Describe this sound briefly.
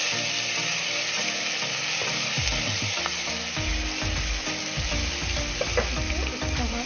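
Blended onion paste with freshly added ginger-garlic paste sizzling in hot oil in a pan, with a spoon stirring and scraping against the pan.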